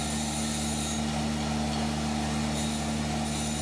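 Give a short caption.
Steady machine hum with several fixed low tones, the loudest sound throughout, over which the hissing crackle of a stick-welding arc burning a 7018 electrode comes and goes.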